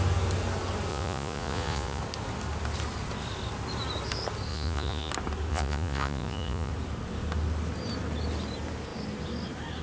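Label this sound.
honeybees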